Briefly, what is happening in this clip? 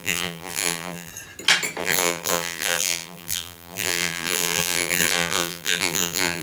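Metal forks and spoons clinking and scraping on ceramic plates and bowls as two people eat momos quickly.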